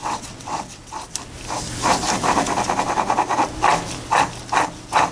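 Ball bearing in a Volvo Penta seawater pump's bearing housing, turned slowly by hand through the crank pulley, giving a faint, rough scratching grind from about one and a half seconds in, with a few sharper scrapes near the end. The bearing is getting noisy, which in these pumps often follows a failed shaft seal letting water wash out its grease.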